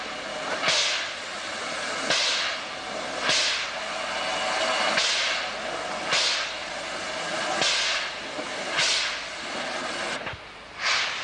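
Narrow-gauge steam locomotive exhausting in slow, even chuffs, one sharp steam hiss about every second and a bit, each fading before the next.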